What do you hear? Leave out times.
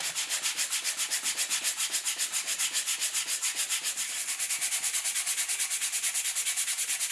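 Sandpaper rubbed by hand over the wooden parts of an old manual coffee grinder in quick, even back-and-forth strokes.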